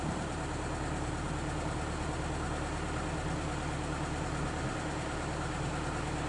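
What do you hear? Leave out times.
Narrowboat engine running steadily, a constant low drone that holds even throughout.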